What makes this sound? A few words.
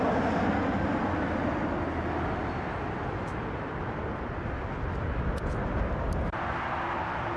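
jet aircraft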